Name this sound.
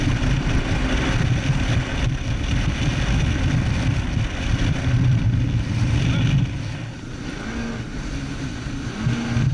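jet ski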